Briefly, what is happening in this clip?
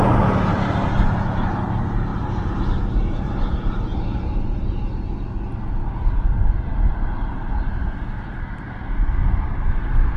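Road traffic.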